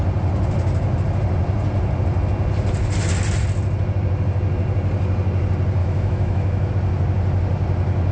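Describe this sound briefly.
Inside a 2010 New Flyer DE60LF articulated hybrid bus under way: a steady low drone from its Cummins ISL diesel engine and Allison hybrid drive. Several short hisses come and go over the drone.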